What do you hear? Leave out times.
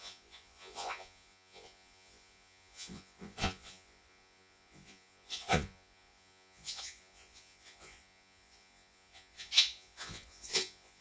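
Bottles and caps handled on a tabletop.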